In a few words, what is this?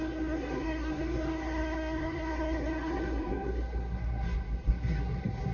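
train horn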